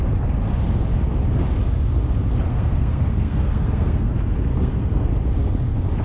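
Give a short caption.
Steady wind rush on a GoPro 7's microphone from a moving car, mostly a constant low rumble with hiss above it.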